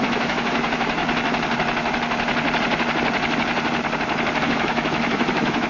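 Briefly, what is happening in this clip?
Steady hiss with a constant low hum, no speech and no distinct events.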